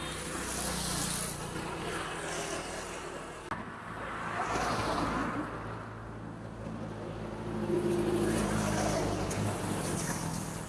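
Motor vehicles passing by on a road, rising and fading three times over a steady low engine hum.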